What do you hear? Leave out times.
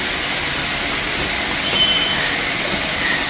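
Steady background hiss with a few light clicks and knocks as hands handle the plastic rooftop AC housing of a Maruti Suzuki Ertiga.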